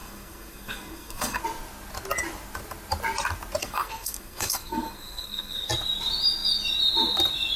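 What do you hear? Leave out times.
Typing on a computer keyboard: irregular key clicks in short runs with brief pauses.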